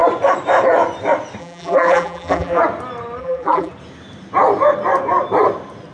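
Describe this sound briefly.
Dogs shut in kennels barking in rapid runs with short pauses between them: alarm barking at a leopard prowling just outside the kennels.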